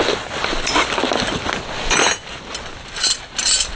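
Camping gear being handled in a fabric tent-peg bag as a steel-headed peg hammer is lifted out: a series of short rustles and light clinks, the loudest about two seconds in.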